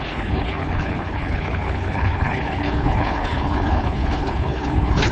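Diesel engines of farm machinery running steadily: a low, even drone with a faint steady whine over it. A brief sharp sound about five seconds in.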